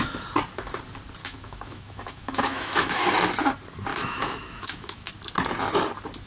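Packing tape on a cardboard box being slit open with the point of a metal pen: irregular scratchy scraping and tearing of the tape, with scattered clicks and taps on the cardboard.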